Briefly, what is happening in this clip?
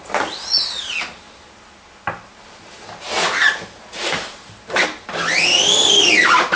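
Rubber-bladed squeegee dragged across an inked silkscreen mesh in repeated strokes, some of them squealing with a high whine that rises and falls in pitch.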